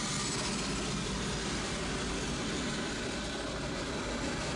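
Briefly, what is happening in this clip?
Freight train rolling steadily through a grade crossing, a continuous rumble of freight cars passing close by.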